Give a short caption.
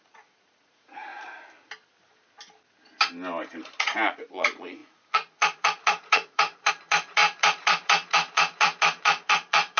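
A mallet repeatedly tapping a metal punch against a seized part of a vintage sewing machine to drive it loose.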